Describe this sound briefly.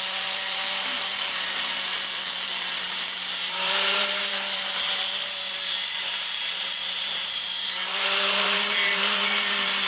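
Electric angle grinder running at speed and grinding galvanized steel, taking the zinc coating off where a weld will go and narrowing the piece to fit a harrow eye. A steady motor hum under a harsh grinding hiss, the pitch and hiss shifting several times as the grinder is pressed on and eased off the metal.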